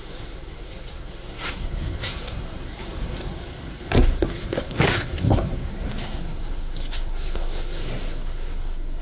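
A car door being opened from the outside: the outer handle pulled and the door latch releasing with three sharp clunks in just over a second, about halfway through, the first the loudest, after a few lighter clicks.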